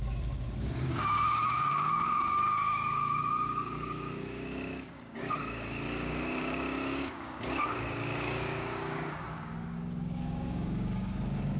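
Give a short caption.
A 1968 Chevelle's 396 big-block V8 revving and pulling through the gears of its four-speed manual, the engine pitch rising and dropping again at each shift.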